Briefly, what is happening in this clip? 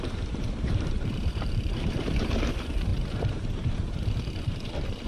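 Specialized Stumpjumper mountain bike riding over rocky singletrack: a steady rumble of tyres on stones with frequent clattering knocks and rattles from the bike, and wind buffeting the camera microphone.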